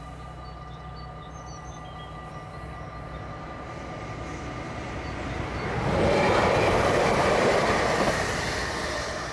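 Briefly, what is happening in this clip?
An SNG (Sprinter New Generation) electric multiple unit passes over a level crossing.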